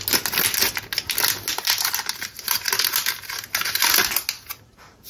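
Foil wrapper of a Pokémon trading-card booster pack crinkling and tearing as it is torn open by hand: a dense run of crackles that dies away about four and a half seconds in, then a couple of last rustles.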